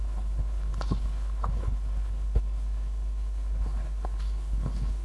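Loud steady electrical mains hum with a ladder of overtones, carried by the sound system. Scattered soft knocks and bumps, like a handheld microphone being handled, break in at irregular moments.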